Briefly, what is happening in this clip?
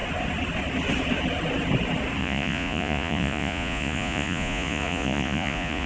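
Steady machinery noise of a factory workshop: a continuous even rushing din with no distinct strokes or rhythm.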